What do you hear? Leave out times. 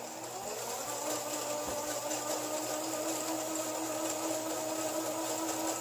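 Line-spooling rig winding 130 lb hollow-core braid onto an Avet LX Raptor reel.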